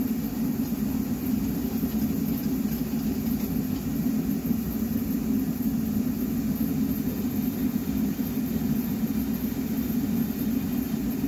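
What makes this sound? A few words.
drill press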